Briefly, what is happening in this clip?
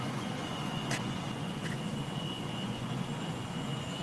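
Outdoor road traffic: a steady low rumble of vehicles, with a thin high whine that comes and goes and a few sharp ticks.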